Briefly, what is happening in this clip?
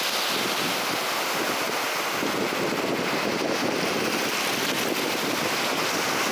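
Shallow surf washing up a sandy beach in a steady, swelling and easing rush, mixed with wind buffeting the microphone.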